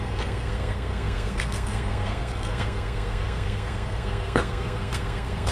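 Scattered small clicks and taps as a plastic wall socket and its copper wires are handled and fitted, over a steady low hum; the sharpest click comes about four and a half seconds in.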